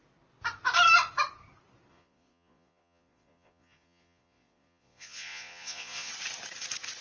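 A hen squawks once, loudly, about a second in. About five seconds in, eggs start sizzling and crackling in hot oil in a four-cup frying pan, and this goes on to the end.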